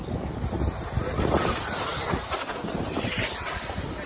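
Wind noise on the microphone over the faint whine of vintage electric 4WD 1/10 off-road RC buggies racing around the track.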